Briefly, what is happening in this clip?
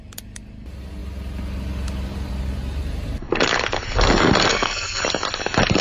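Plastic bottles packed with water beads crackling and cracking as a car tyre rolls over and crushes them. The crushing comes in several separate runs, with quieter gaps between them.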